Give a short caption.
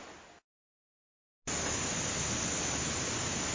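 Mountain stream rushing over rocks, a steady even wash of water.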